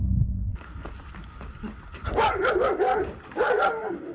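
Young German Shepherd giving two drawn-out vocal calls with a wavering pitch, about a second each, between barking and whining. A low rumble comes before them at the start.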